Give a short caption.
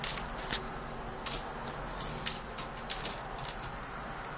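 Siberian chipmunk moving about its wire cage on a wooden perch: quick, irregular light clicks and scratches that come in small clusters.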